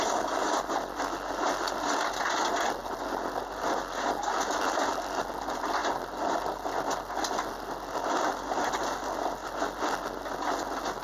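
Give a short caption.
Dense crackling of stones and mud thrown up against the underside and wheel arches of a Subaru Impreza at speed, heard from inside the cabin, with the engine running under it.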